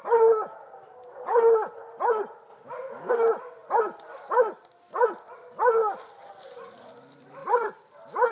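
Treeing walker coonhound baying at a hog: a string of about ten loud, pitched barks at uneven spacing, with a pause of a second and a half near the end.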